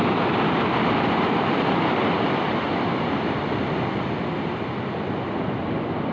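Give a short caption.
Sea waves breaking on a sandy beach and washing up the shore.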